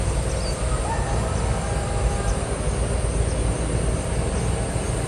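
A steady low rumble with no clear rhythm, with a few faint high chirps of birds over it.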